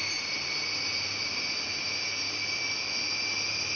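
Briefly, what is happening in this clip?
High, eerie 'hyuu, hyuu' whistling of air in an underground station's waiting room, which comes after an express train has rushed through the tunnel. Several whistling tones sound together and sag in pitch.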